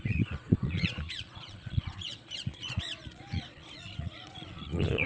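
Birds calling over one another in many short, arching chirps, with a few slower, lower arching calls in the middle. Low thumps on the microphone come and go throughout.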